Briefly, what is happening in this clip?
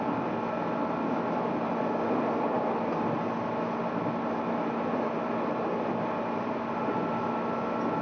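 Steady running noise of a JR East 205-series electric train heard from inside the motor car MoHa 205-612, with wheels on rail and a few faint steady whining tones from the motor and gear drive.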